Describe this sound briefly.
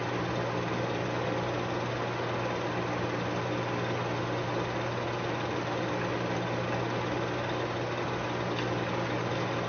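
Film projector running: a steady mechanical whir over a low hum.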